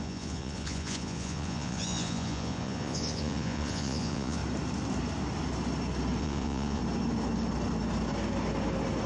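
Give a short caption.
Low rumble of a distant engine, running steadily and slowly growing louder.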